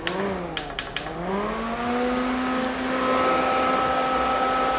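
Small handheld battery-powered mini fan whirring. After a few clicks in the first second, its motor's pitch wavers and rises, then settles into a steady hum with a rush of air.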